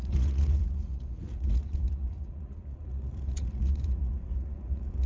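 Car driving along a road, heard from inside the cabin: a steady low rumble of road and engine noise, with a brief tick about three seconds in.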